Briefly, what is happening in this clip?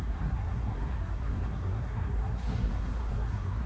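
Wind buffeting the microphone, making a loud, steady low rumble.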